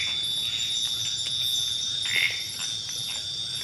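Night forest insect chorus: a steady, high-pitched ringing of several tones. Two short, lower calls stand out over it, one at the start and one about two and a half seconds in, with a few faint clicks.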